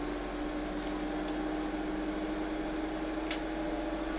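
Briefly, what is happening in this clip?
A steady engine-like drone, a hum that drifts slowly up and down in pitch over a constant noisy background, broken by a few sharp clicks, about four in all.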